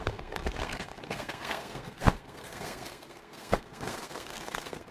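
Plastic packaging crinkling and rustling as it is handled and pulled open by hand, with two sharper knocks a little over a second apart near the middle.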